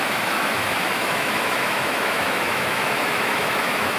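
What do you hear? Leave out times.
A fountain's many water jets splash steadily into its basin, a continuous even rushing of water.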